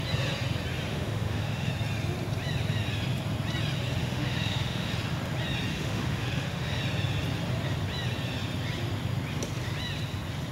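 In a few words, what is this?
animal calls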